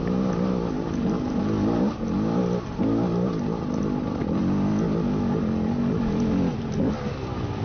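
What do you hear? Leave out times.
Gas Gas EC200 two-stroke dirt bike engine running and revving up and down.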